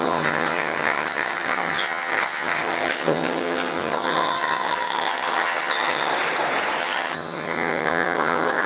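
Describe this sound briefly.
Table tennis play in a large, echoing sports hall: the ball clicking off bats and table in short rallies, with a few short squeaks of shoes on the floor, over steady chatter from spectators and nearby tables.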